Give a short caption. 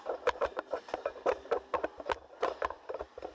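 Sorinex Root Hog push-pull sled being driven across a gym floor: a continuous, irregular rattling and clattering of the sled scraping and knocking as it moves, with a low rumble beneath.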